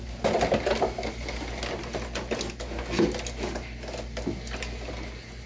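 Scattered knocks and clicks of things being handled and moved, with a flurry of them near the start and one sharp knock about three seconds in, over a faint steady low hum.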